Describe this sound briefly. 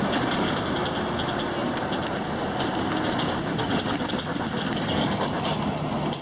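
Steady, dense road traffic noise of engines and tyres passing close by.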